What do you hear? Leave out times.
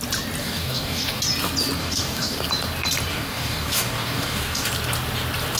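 Small splashes and drips of water as a West Highland White Terrier wades and drinks at the edge of a stream.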